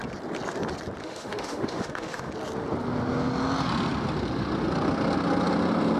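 Footsteps on a gravel road, then a motor vehicle's engine that grows steadily louder from about three seconds in, as if the vehicle is approaching.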